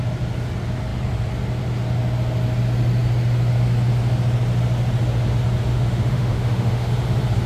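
Large air-conditioning unit running super loud: a steady low hum over an even rush of air, with a faint higher tone that fades in and out.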